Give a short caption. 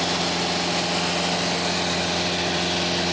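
Light aircraft's piston engine and propeller, heard from the cockpit, running steadily at an even pitch under a rush of wind noise during an aerobatic roll.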